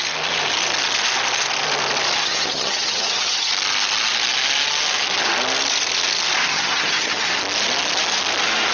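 Several four-cylinder compact demolition derby cars running and revving hard together, loud and continuous, with engine pitch rising and falling.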